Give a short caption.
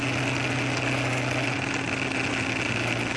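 Motor scooter engine running steadily under way, a constant low drone.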